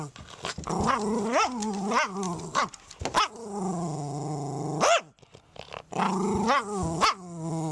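Jack Russell terrier barking through a tennis ball held in its mouth: long, rising growl-like calls broken by short, choked barks, muffled by the ball. A short pause comes a little past halfway, and the calls die away near the end.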